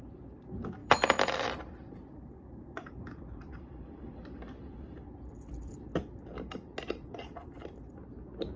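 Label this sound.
metal jingle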